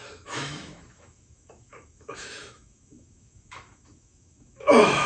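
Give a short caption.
A man's hard breathing and grunts of effort while pressing heavy dumbbells overhead.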